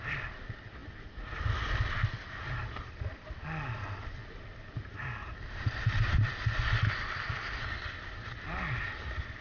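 Skis scraping and swishing over hard, chopped-up moguls in a run of quick turns, each turn a swell of snow noise, over a low rumble of wind on the microphone; the loudest hit comes about six seconds in.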